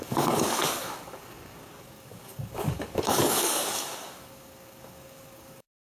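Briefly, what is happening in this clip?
A cat diving into a cardboard box and shoving it along a wooden floor: two bursts of cardboard scraping and rustling.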